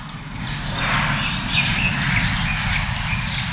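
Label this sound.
chicken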